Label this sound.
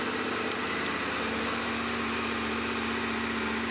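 motorcycle engine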